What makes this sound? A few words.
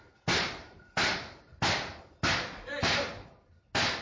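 bang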